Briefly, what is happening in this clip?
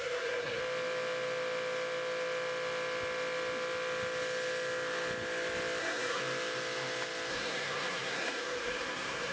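A pressure washer running steadily, its motor and pump holding one constant pitch while the wand sprays water.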